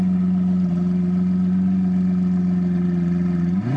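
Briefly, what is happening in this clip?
2016 Lamborghini Aventador SV's V12 through an Antidote Motorsports exhaust, idling steadily.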